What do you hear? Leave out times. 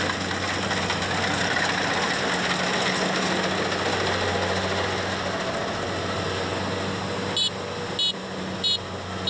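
Kubota DC-70 combine harvester's diesel engine running steadily as the machine cuts rice.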